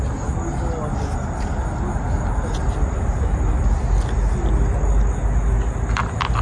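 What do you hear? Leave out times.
Outdoor ambience: a steady, high-pitched insect drone over a low rumble.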